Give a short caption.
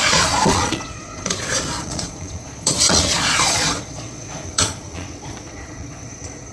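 A metal slotted spatula stirs and scrapes through thick carrot-rice pudding (gajrela) in a non-stick wok. It goes in several separate strokes.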